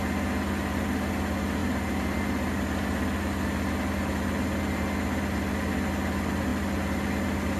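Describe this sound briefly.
Primus P6 commercial washing machine spinning its drum at a steady speed: an even motor hum with a faint high whine, holding the same pitch throughout.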